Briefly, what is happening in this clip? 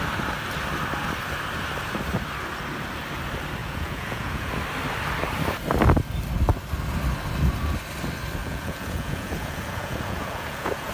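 Steady road and engine rumble with wind buffeting the microphone, recorded from a moving vehicle.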